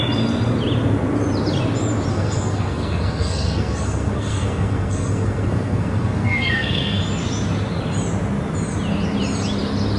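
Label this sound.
songbird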